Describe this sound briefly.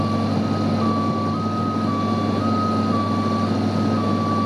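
Airport cargo high loader (scissor-lift main-deck loader) at work.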